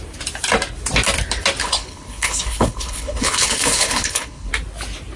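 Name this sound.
snack wrapper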